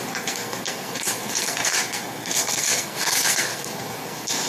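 Light, irregular clicks and rattles of plastic tackle boxes and lures being handled, a dozen or so small knocks over about three and a half seconds.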